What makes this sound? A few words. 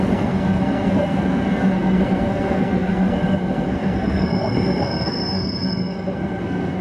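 train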